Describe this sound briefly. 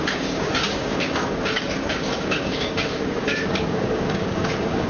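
Busy stall kitchen: steady sizzling of frying with frequent sharp clinks and clanks of metal utensils against pans.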